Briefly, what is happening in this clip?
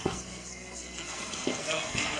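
Feed mill machinery running with a low hum that comes and goes, with a few short knocks and voices in the background.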